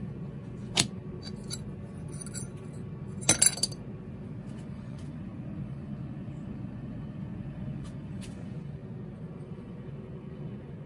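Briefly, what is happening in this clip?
Sharp metallic clinks and knocks of aluminium ingots and scrap being handled and loaded into a crucible, over a steady low hum.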